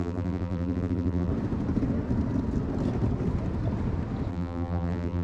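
Steady low rumble of a busy shopping street, with faint indistinct voices in the background.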